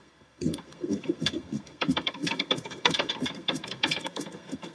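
A pumpkin's shell being cut with a carving tool in quick sawing strokes, heard as rapid, irregular clicks that start about half a second in.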